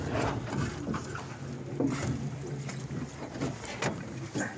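A boat under way on a river: a steady low hum under water and wind noise, with a few short knocks against the hull.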